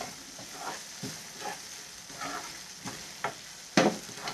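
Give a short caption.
A spoon stirring and scraping onions, green peas and freshly added ground masala paste around a frying pan, over a steady sizzle of hot oil. The strokes come irregularly.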